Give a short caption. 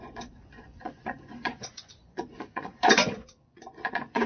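Irregular metal clinks, taps and scrapes from hand tools working on an old bench vise.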